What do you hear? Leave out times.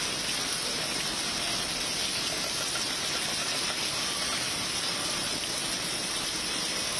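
Heavy rain pouring onto a waterlogged road, a steady hiss of water.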